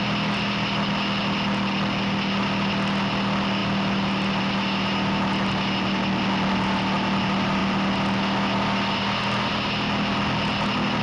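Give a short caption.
Motorcycle engine running under way at steady road speed, with heavy wind rush on the microphone.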